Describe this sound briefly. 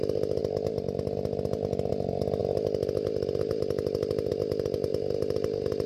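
Stihl 500i two-stroke chainsaw cutting into a standing tamarack.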